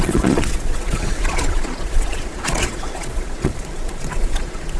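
Wind rumbling on the microphone aboard a small drifting boat, with a few light knocks near the start and later.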